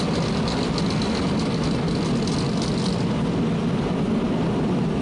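MacNeil car wash tunnel's air dryers blowing steadily and loudly on the vehicle, an unbroken rush of air.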